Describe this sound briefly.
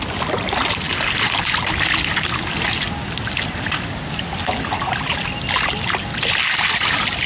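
Pond water splashing.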